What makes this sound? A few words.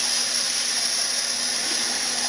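faucet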